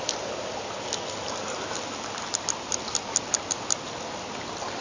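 A fishing reel ticking, with a brown trout on the line: a run of about eight quick, even clicks, some six a second, about halfway through, with a few single clicks before it. A faint hiss of rain and river runs underneath.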